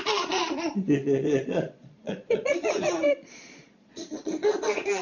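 A baby laughing in about four high-pitched bursts with short pauses between them.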